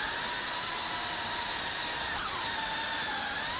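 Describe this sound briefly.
FPV quadcopter's electric motors and propellers whining loudly, heard from the drone's own camera, the pitch dipping and rising again several times as the throttle is eased and pushed through the turns.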